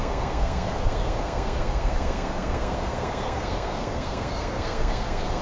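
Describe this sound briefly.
Forest ambience: a steady rustle of wind through the trees.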